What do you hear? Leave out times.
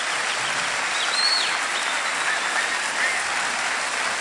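Large concert audience applauding steadily, with scattered cheers over the clapping.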